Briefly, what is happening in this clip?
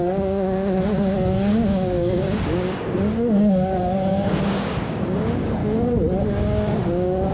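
65cc two-stroke motocross bike's engine revving high and dropping back again and again as the rider works through the gears, picked up by a helmet-mounted camera.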